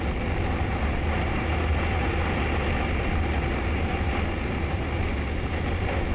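Steady low rumble of wind on the microphone and tyre noise on tarmac from a bicycle being ridden along.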